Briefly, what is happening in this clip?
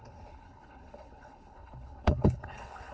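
Scuba diver breathing underwater through a regulator, heard through an underwater camera housing.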